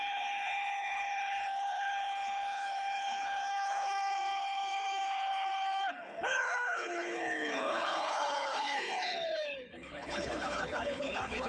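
A man's voice holding one long high call for about six seconds, then several voices calling out in falling glides, and a crowd shouting and chattering together over the last two seconds.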